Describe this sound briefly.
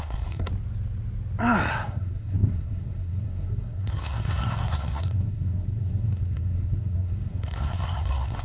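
Baitcasting reel being cranked against a hooked blue catfish over a steady low rumble.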